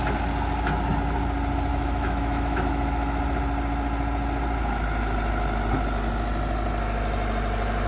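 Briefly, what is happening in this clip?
Caterpillar 120B tracked excavator's diesel engine running steadily while the machine digs, its note shifting a little now and then.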